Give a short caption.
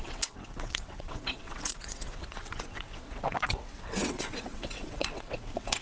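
Close-miked chewing and biting of soft, wet food from a bowl of spicy malatang soup, with many short mouth clicks.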